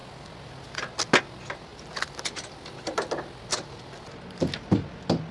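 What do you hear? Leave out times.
Sharp knocks and taps on a semi-trailer's tandem wheels during a driver's walk-around inspection.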